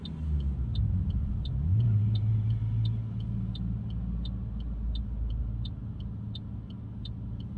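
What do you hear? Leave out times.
Car engine idling while stopped, heard from inside the cabin.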